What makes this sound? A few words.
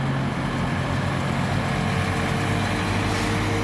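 diesel train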